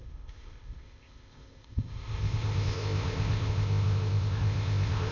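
Fishing boat's engine running steadily under way at cruising speed. It comes in suddenly about two seconds in, over a faint low rumble, and holds a steady hum, with its note changing slightly about five seconds in.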